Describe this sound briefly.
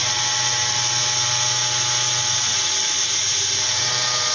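A 40 mm shell mill with APKT 1604 carbide inserts cutting a block of 2017 aluminium on a CNC mill. It makes a steady cutting sound over a constant high hiss, with whining tones that change pitch several times as the tool moves along the contour.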